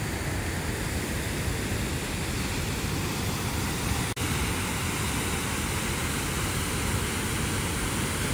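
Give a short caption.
Fast river of white water pouring over a waterfall.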